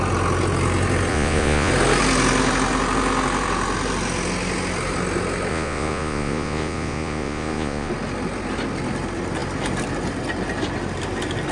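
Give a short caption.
Tractor engine running steadily as it drives a trenching machine digging a pipeline trench.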